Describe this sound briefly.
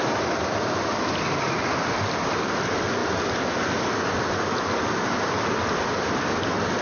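Whitewater rapids of a small river rushing steadily over a stony bed.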